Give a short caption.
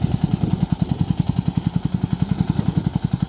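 Sanedo mini tractor's 10.5 HP single-cylinder diesel engine running under load as it pulls a cultivator through the soil.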